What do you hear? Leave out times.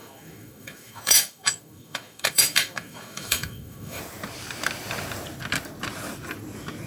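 Sharp clicks and taps of a 1/18-scale Mercedes-Benz 300SL model car being handled and turned over, its parts knocking.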